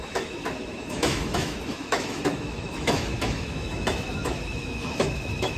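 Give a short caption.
Elevated subway train running along the track, its wheels clicking and clacking irregularly over the rails under a steady high whine.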